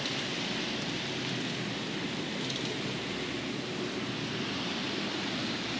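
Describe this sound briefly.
Steady outdoor background noise, an even hiss with a faint low hum under it.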